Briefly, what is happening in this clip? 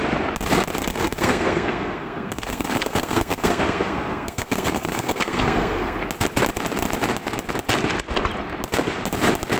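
Professional fireworks display: aerial shells and other pyrotechnics go off in a dense, near-unbroken string of bangs.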